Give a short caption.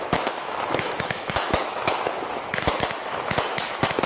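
Aerial fireworks going off in a continuous barrage.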